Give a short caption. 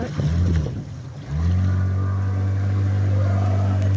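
Outboard motor of an inflatable rescue boat: four short whirs that rise and fall in pitch.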